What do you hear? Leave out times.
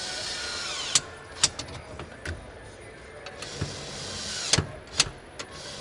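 Car assembly work at a dashboard.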